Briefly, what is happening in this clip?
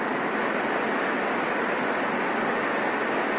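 Madrid Metro Serie 5000 train standing at an underground platform with its doors shut, its equipment giving a steady, loud hiss and hum.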